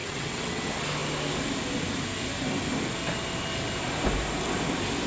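Steady workshop background noise, a continuous hum and hiss, with a single dull low thump about four seconds in as the car door is swung shut.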